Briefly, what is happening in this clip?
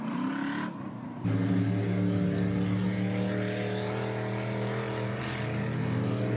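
Big-tyred mud trucks running at high revs through mud, their engines revving up and falling back again and again. The first is a lifted diesel pickup blowing black smoke under throttle. The sound jumps from one truck to the next several times.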